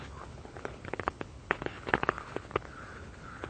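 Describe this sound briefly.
Birds giving a few short calls.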